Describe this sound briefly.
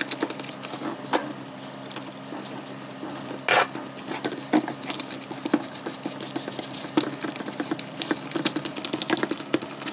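A metal wire whisk stirring a thick, wet mixture of chopped herbs and egg in a bowl: soft squishing and scraping, broken by a few sharp clicks of metal knocking against the bowl.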